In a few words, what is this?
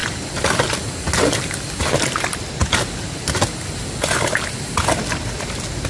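knocking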